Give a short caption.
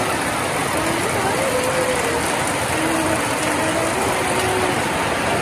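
Heavy rain falling steadily, with water pouring off the edge of a sheet-metal roof.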